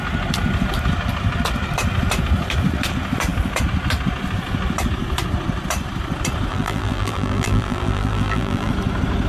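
Kubota tractor's diesel engine running steadily at low revs, with a run of sharp metallic clicks, roughly two a second, from about half a second in until about seven and a half seconds in.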